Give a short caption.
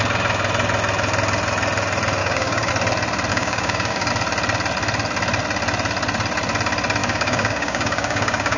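New Holland 4710 tractor's three-cylinder diesel engine running steadily under load while pulling a disc implement through ploughed soil, with a strong, even low hum.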